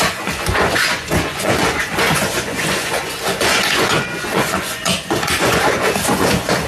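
Hard plastic parts of a toy doctor set clicking and knocking as a plastic top piece is pressed onto plastic pillars. The clicks come at an irregular pace, and a few are louder than the rest.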